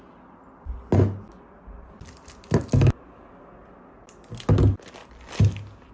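About six dull knocks as grocery items, an ice cream tub and a bottle among them, are set down one after another on a carpeted floor. The last, near the end, is brighter, with a short ring.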